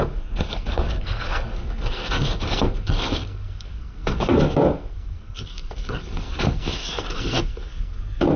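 Corrugated cardboard packaging being pulled out of a box: rubbing, scraping and knocks of cardboard on cardboard, with the loudest knock about four and a half seconds in.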